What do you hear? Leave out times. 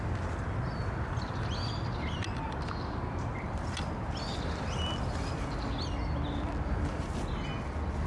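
Small birds chirping now and then over steady outdoor background noise.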